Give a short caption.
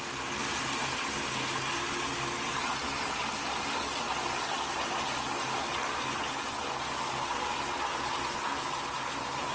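Crane Plumbing toilet with a flush valve flushing.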